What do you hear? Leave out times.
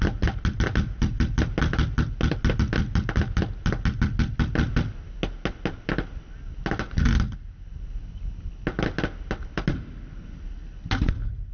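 Fireworks going off in a rapid barrage.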